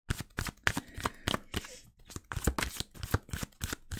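Tarot cards being shuffled by hand: a quick run of papery clicks and flicks that starts suddenly after a moment of dead silence.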